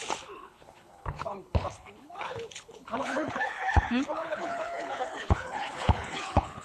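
A rubber ball thudding about seven times at uneven intervals as it bounces on a hard dirt court and strikes a wooden backboard, with voices and a rooster in the background.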